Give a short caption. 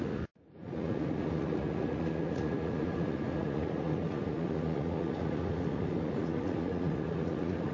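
Steady cabin noise of an Airbus A321-211 in flight, from its CFM56 engines and the airflow, heard inside the cabin.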